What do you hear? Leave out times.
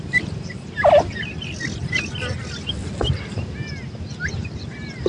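Young grey francolins giving short, repeated rising-and-falling chirps, with a few louder calls scattered through.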